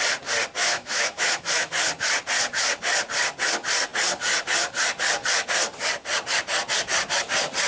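Fine-toothed back saw cutting across a hardwood strip by hand, in quick even strokes of about five a second, each stroke a short rasp of the teeth in the wood. It is cutting the 5 mm-deep shoulder of a sliding-dovetail tongue, the blade run against a square guide block.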